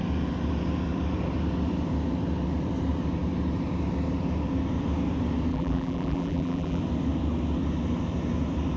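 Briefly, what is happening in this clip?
An engine running steadily at constant speed, loud and close, with a rushing noise over its low hum.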